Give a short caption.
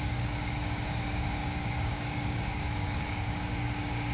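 Piper PA-28 light aircraft's piston engine and propeller running, heard from inside the cockpit as a steady, unchanging drone.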